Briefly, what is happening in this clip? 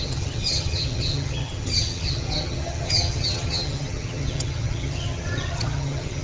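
Small birds chirping in short runs of quick, high repeated notes, over a steady low hum.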